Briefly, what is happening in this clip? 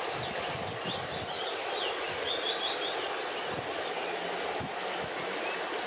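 Shallow river water running fast over rocks and stones: a steady, even rushing with no let-up.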